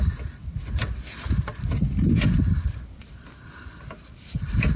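Wind gusting and buffeting on the microphone in uneven low rumbles that ease off for a moment past the middle, with scattered light clicks as a ring spanner is worked on a brake caliper's bleed nipple.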